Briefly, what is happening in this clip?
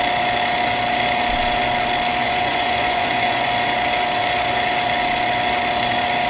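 Conn Stroboconn 6T strobe tuner's motor running steadily in motor warm-up mode: a continuous hum with a few steady whining tones, while its tuning-fork oscillator has not yet started.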